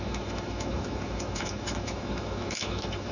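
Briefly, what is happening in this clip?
Small wire brush scrubbing an AR-15 bolt carrier group in quick bursts of scratchy strokes.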